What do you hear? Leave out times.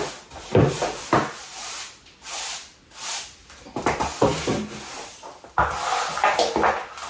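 A hand brush sweeping sawdust into a dustpan on a laminate floor in short scraping strokes, mixed with a few sharp knocks.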